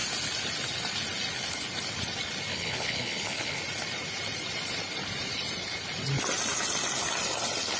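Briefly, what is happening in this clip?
Masala-coated fish deep-frying in hot coconut oil in an aluminium kadai: a steady sizzle with scattered crackles.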